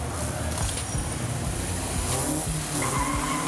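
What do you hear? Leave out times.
Two street-race cars launching side by side from a burnout, engines revving hard and tyres squealing.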